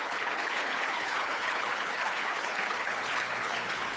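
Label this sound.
applause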